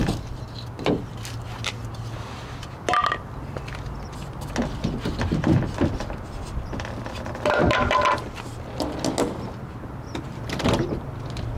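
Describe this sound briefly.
A-frame camper's hinged roof panel being lowered onto the trailer wall, its edge riding over newly fitted ball transfer bearings in a first test of the fix for the panel rubbing the side. About ten knocks and clunks of the panel and its fittings, two of them with a short ringing note.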